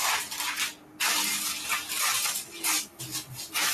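Rustling and crinkling of a thin translucent covering sheet as it is laid over rolled cookie dough and smoothed down by hand, in uneven bursts with a short pause about a second in.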